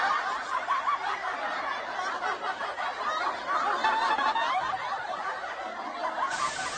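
Many voices laughing and snickering together, overlapping. A short burst of hiss comes in near the end.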